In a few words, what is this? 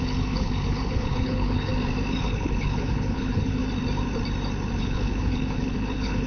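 diesel engine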